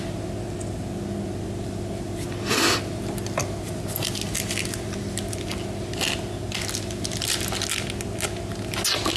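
Small parts being handled on a workbench: light scattered clicks and rustles, with one louder rustling scrape about three seconds in, over a steady low hum.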